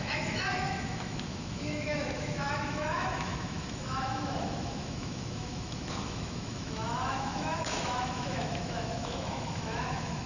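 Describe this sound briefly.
Sneakers squeaking and scuffing on a hardwood gym floor during a line dance: short chirps over and over, many of them rising.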